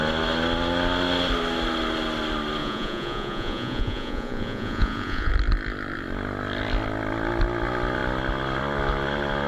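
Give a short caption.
Pit bike's single-cylinder four-stroke engine under race throttle, heard from on board. The pitch climbs and falls over and over through the gears, with sharp drops whenever the throttle is shut for a corner or jump.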